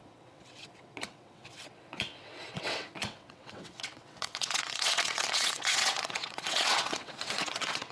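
Foil wrapper of a 2012-13 Upper Deck SP Authentic hockey card pack crinkling loudly as it is torn open and pulled off the cards, from a little before halfway to about eight seconds in. Light clicks of cardboard cards being handled come before and after it.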